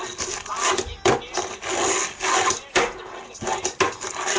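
Fingerboard rolling across a table under a finger, its small wheels making a rolling rumble, broken by sharp clacks as the board is popped and lands, several times.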